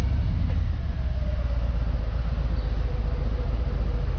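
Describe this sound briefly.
Touring motorcycle's engine idling with a heavy low rumble.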